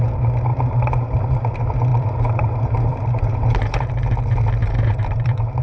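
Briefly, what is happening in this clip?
Steady low rumble and wind noise of a bicycle rolling along a wet paved path, picked up through a handlebar-mounted GoPro Hero 4 in its housing, with frequent short clicks and knocks.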